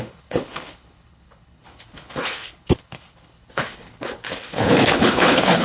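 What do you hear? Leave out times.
A cardboard shipping box being handled, with scraping and rustling in three bursts.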